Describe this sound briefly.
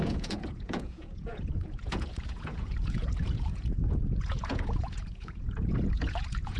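Wind buffeting the microphone and water slapping against a small wooden boat, with scattered sharp knocks and clicks on the boat.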